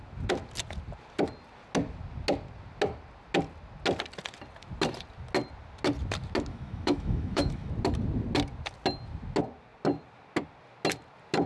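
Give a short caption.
Hand axe chopping into a timber log, cutting out a notch.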